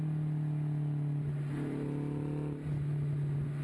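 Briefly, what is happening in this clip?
2010 Mazdaspeed3's turbocharged 2.3-litre four-cylinder running through an X-Force 3-inch turbo-back exhaust with a single high-flow cat while the car is driven. The engine note climbs slowly under way and dips briefly several times as the revs change.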